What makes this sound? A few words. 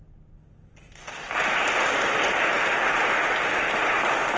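applause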